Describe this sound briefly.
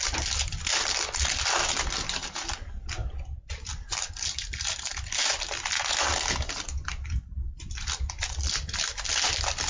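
Trading-card pack wrappers being torn open and crinkled, with cards handled, in irregular bursts of rustling and crackling separated by short pauses.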